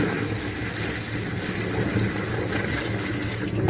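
Just-boiled water poured from an electric kettle, splashing into a stainless steel sink and running down the drain in a steady rush, with a low hum underneath.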